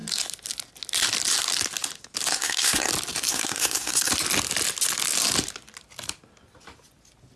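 Foil wrapper of a 2015 Donruss football trading-card pack being torn open and crinkled by hand, in loud bursts of crackly rustling that stop about two seconds before the end.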